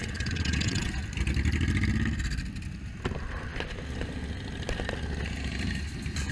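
A line of motorcycles, Harley-Davidson cruisers among them, running as they ride close past one after another; louder about two seconds in as one passes nearest. Two short sharp clicks about a second apart near the middle.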